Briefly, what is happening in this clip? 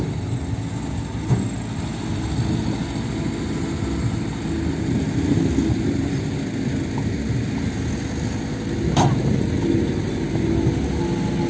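Diesel dump truck engines running steadily while the trucks tip their loads of soil.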